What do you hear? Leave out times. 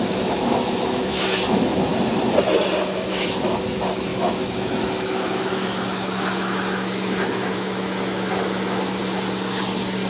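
Pressure washer running with a steady motor hum, its water jet hissing against a lawn mower deck; the spray noise swells and fades as the wand moves over the deck.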